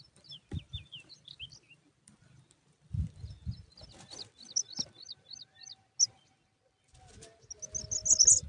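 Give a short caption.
Pipit nestlings begging for food.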